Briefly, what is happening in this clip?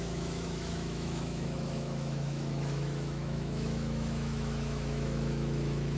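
A hose jet spraying water onto a wet concrete floor, with a steady motor hum running underneath.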